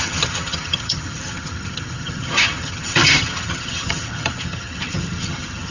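Scattered light clicks and rustles as fingers handle the exposed tape mechanism of a National NV-7500 VHS recorder, the loudest about halfway through, over a faint steady hum.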